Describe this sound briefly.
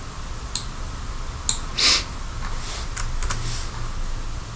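A few faint, scattered computer keyboard key presses and clicks.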